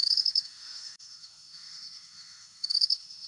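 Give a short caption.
Outdoor insect ambience: a steady high-pitched insect drone.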